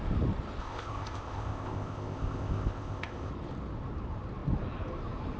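Steady wind-like rumbling noise on a moving microphone, strongest in the low end, with a couple of faint clicks.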